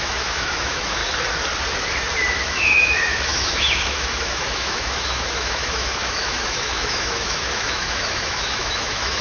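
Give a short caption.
A small stream cascading over rocks: a steady, even rush and splash of falling water.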